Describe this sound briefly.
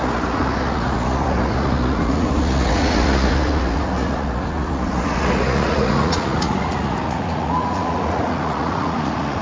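Highway traffic heard from the roadside: cars and vans passing close by one after another, each swelling and fading.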